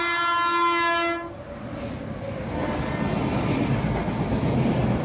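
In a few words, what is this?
train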